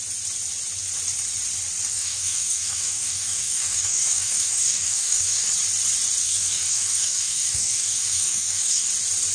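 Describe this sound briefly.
Beef ribs sizzling in hot oil in a frying pan.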